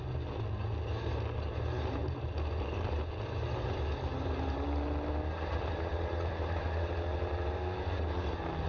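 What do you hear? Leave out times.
In-car sound of a VW Scirocco four-cylinder dirt-track race car at racing speed, the engine note rising and falling several times as it accelerates and backs off around the oval, over a heavy constant low rumble.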